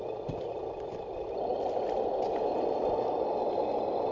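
Radio-controlled scale crawler truck driving over rock: a steady whirring, rushing hiss from its electric motor and gears that grows louder about one and a half seconds in.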